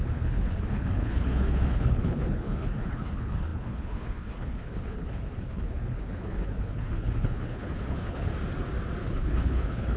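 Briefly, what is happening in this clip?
City street traffic: a steady rumble of passing cars, swelling a few times as vehicles go by.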